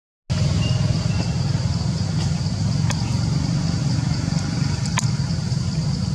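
Steady outdoor ambience: a low rumble under a continuous high, pulsing insect drone, with two faint clicks. The sound cuts out briefly just after the start.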